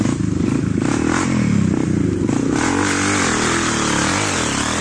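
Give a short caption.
Dirt bike engines revving unevenly under load as a bike struggles through a deep mud rut, the pitch rising and falling in bursts.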